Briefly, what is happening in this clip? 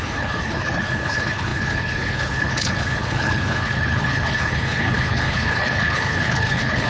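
Diesel locomotives of an approaching train running under power, a low engine drone with a steady high whine above it, growing slowly louder as the train nears.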